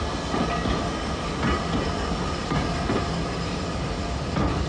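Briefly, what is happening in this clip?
Railway coaches rolling slowly past, their wheels clicking irregularly over rail joints over a steady low rumble, with a faint wheel squeal.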